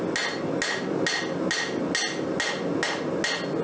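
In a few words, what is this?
hammer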